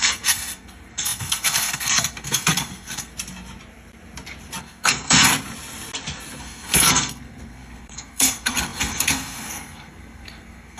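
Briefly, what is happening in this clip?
Dishes and a mug being handled in a small countertop dishwasher's wire rack: irregular clatters, clicks and knocks against the rack.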